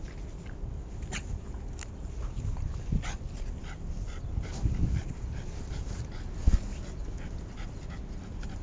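A French bulldog's small vocal and breathing sounds, with many short scratchy clicks and one louder thump about six and a half seconds in.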